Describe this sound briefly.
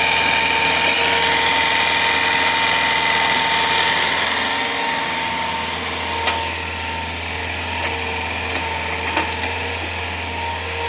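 Hitachi Zaxis 48U mini excavator's Yanmar 4TNV88 four-cylinder diesel running steadily while its hydraulics dig and swing, during a test under load after a control-valve repair. A steady drone with a thin high tone over it grows heavier in two long spells as the arm works, with a few sharp knocks.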